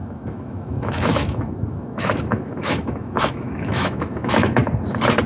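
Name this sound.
ratchet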